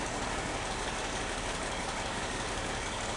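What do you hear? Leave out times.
Case 1570 tractor's turbocharged six-cylinder diesel running at idle.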